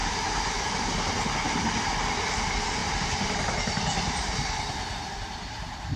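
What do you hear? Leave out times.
A Class 66 diesel freight locomotive and its long train of open box wagons approaching and passing on the main line.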